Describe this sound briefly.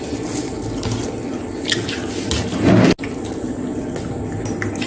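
A person eating rice and chicken curry by hand: fingers squishing and mixing rice on a plate, and chewing.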